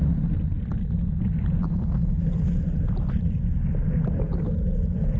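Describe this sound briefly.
Wind buffeting the microphone of a camera riding on a racing bicycle at speed in the rain: a loud, steady low rumble, with scattered small ticks of raindrops hitting the camera.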